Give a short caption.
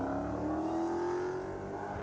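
A Dodge Challenger SRT Demon's supercharged 6.2-litre V8 accelerating hard and loud.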